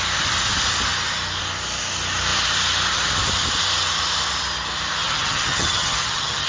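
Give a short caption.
Angle grinder with a wire wheel brushing a weld bead on structural steel, a steady harsh hiss that swells and eases as the wheel is worked along the joint.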